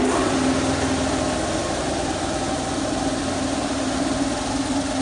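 Mark VII touch-free car wash's high-pressure spray starting up about a third of half a second in: a steady pump hum over the hiss of water jetting from the arch onto the car.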